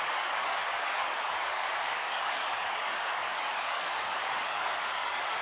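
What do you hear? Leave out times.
A large audience cheering and applauding. It starts suddenly at full loudness and holds steady.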